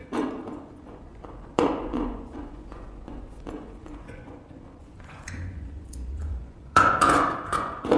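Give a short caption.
Close-miked chewing of dry chalk.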